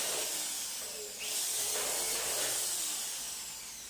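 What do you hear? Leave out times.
Corded electric drill running in two spells.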